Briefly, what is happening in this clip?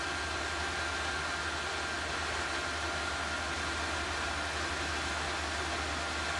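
Small induction heater and its cooling fans running steadily while heating a graphite crucible of bronze: a constant whir with a steady high tone and a low hum underneath.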